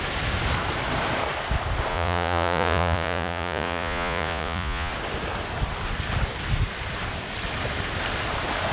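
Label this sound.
bow wave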